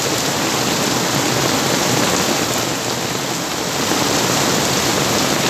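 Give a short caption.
Heavy downpour: a steady, dense hiss of rain on the ground and cars, with rainwater pouring off a roof edge and splashing onto a car's roof and body.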